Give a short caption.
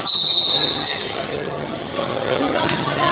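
Basketball game sounds echoing in a large hall: the ball bouncing, shoes on the court and players' and spectators' voices.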